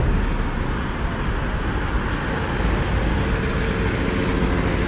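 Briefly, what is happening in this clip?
Road traffic: vehicle engines running and passing steadily.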